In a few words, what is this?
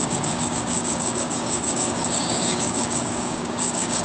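colored pencil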